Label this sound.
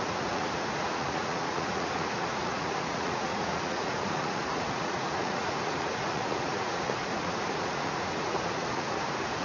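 creek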